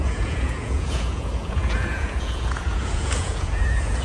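Birds chirping in short, scattered calls over a steady low rumble.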